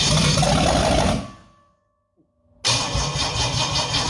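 Rebuilt Holden 253 4.2 L V8 running on an engine stand, straight out of the exhaust with no mufflers. The sound fades away about one and a half seconds in, there is about a second of dead silence, and then the engine is heard running again, starting abruptly.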